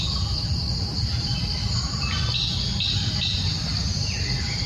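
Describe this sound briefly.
Steady high-pitched insect drone, with short chirping calls scattered through it.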